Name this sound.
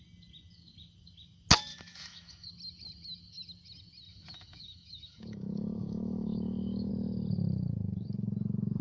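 rifle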